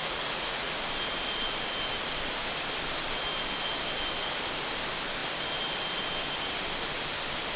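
Steady outdoor rushing hiss, with a thin high tone that comes in for about a second roughly every two seconds.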